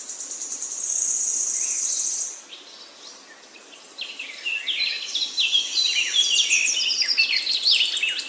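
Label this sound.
bird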